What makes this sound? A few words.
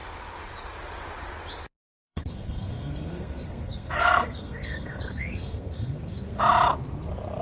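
bird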